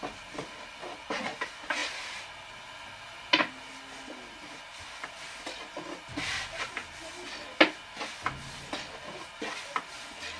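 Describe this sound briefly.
Irregular knocks, clicks and short scraping or rubbing sounds, as of objects being handled and set down.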